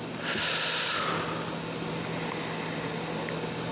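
A single breath into the podium microphone, about a second long, starting about half a second in. Under it runs a steady low hum, and two faint ticks come later.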